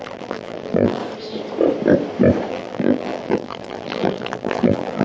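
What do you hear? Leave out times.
Pigs grunting.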